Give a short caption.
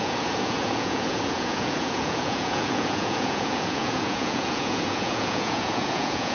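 Floodwater rushing steadily past, a continuous even noise without breaks.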